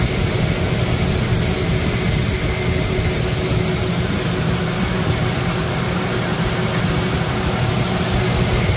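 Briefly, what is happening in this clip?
A homemade air flow bench's bank of six vacuum-cleaner motors comes on abruptly and runs loud and steady: a whine with a rush of air as they pull air through the cold air intake under test.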